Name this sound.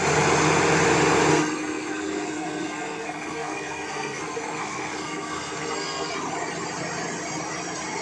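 bulldozer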